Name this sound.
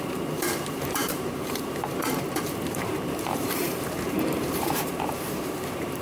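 oil filter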